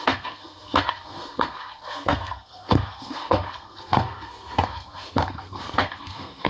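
A hand mixing flour in a plastic bowl for raqaq dough: rustling and scraping, with a regular knock about one and a half times a second as the hand strikes the bowl with each stroke.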